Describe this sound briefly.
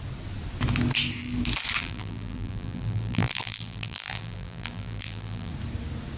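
Clear plastic bags crinkling in short, irregular bursts as bagged foam mini-toast squishies are handled and squeezed.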